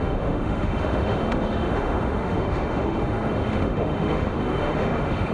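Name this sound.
motorcycle ride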